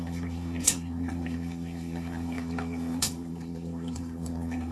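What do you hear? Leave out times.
Boiled grape must poured from a saucepan into a cloth-lined strainer, splashing and trickling in two pours, to strain out sediment.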